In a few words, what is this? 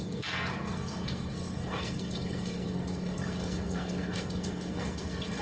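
dog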